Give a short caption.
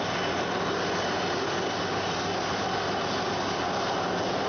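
Twin turbofan engines of an Airbus A330 running at low taxi power as the airliner rolls toward its stand: a loud, steady jet whine and roar.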